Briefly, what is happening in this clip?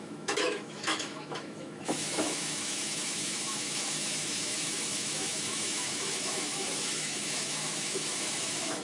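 Kitchen tap running water into the sink, filling a cup.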